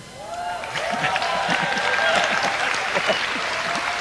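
Audience applauding, with several voices calling out over the clapping; it builds up about half a second in and holds steady.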